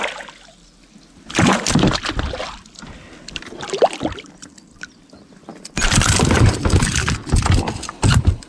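A small hooked pike splashing in the water as it is pulled to the side of the boat and landed. There is one burst of splashing about two seconds in, a lighter one near four seconds, then a run of repeated splashes from about six seconds on.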